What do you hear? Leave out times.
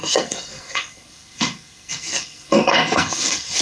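Short wooden knocks and scrapes as softwood blocks are handled and one is pushed under the bottom edge of a wooden door.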